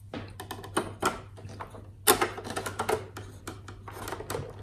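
Clicks and scrapes of a 512 KB memory expansion card being handled and pushed into the trapdoor expansion slot under an Amiga 500, with the sharpest click about two seconds in.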